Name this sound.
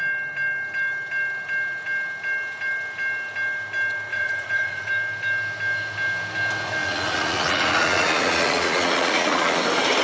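crossing bell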